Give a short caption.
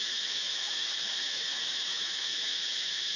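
Steady, high-pitched drone of an insect chorus.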